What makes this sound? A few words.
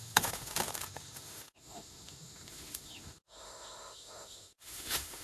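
outdoor ambience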